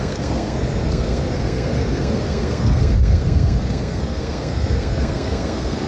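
Steady rain falling on wet stone paving, a continuous even hiss, with a brief low rumble about halfway through.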